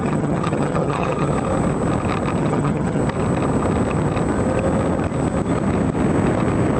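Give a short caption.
ParkZone T-28 Trojan RC plane's electric motor and propeller running with a steady whine that rises and dips slightly in pitch, under heavy wind rush on the microphone.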